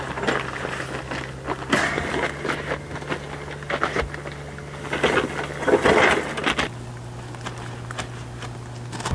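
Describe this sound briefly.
Handling noises as a portable kerosene camping heater is lifted out of its padded carry bag and moved into the tent: scattered knocks, rustles and bumps.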